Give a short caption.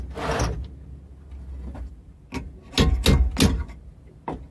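Intermittent metallic clunks, knocks and rattles of lathe fittings being handled, with quiet gaps between them: a drill bit is drawn out and put aside, and the cast-iron tool-rest arm is swung and clamped into position.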